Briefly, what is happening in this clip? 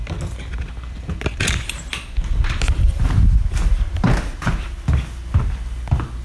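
Handling noise of a smartphone, recording itself, as it is picked up and carried: irregular clicks, knocks and rubbing on its microphone.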